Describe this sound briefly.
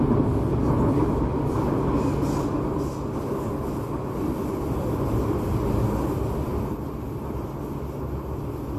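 Interior ride sound of a Vienna U-Bahn Type U2 metro car running at speed: a steady rumble of steel wheels on the rails, with a high wheel squeal and clusters of clicks over rail joints.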